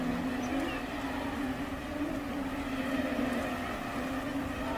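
Mosquitoes buzzing in a steady, slightly wavering drone.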